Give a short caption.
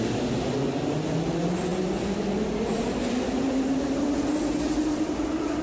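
Metro train departing a station.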